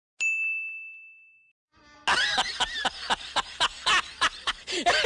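A single bright ding that starts sharply and rings out, fading over about a second and a half. From about two seconds in, a quick, irregular run of sharp clicks and beats with snatches of pitched sound follows.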